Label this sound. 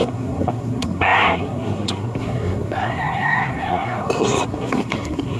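rooster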